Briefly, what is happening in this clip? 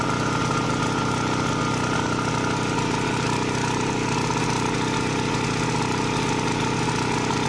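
Honda petrol water pump's small four-stroke engine running steadily at constant speed, with an unbroken low hum.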